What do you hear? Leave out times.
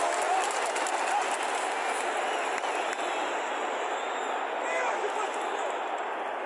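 Large football stadium crowd.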